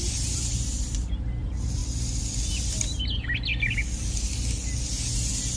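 A fingertip scraping lines through fine, dry sand, a soft hiss in long strokes broken by short pauses. Birds chirp briefly about halfway through.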